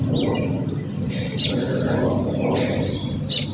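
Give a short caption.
Songbirds chirping and calling, many short chirps overlapping throughout, over a steady low hum in the background.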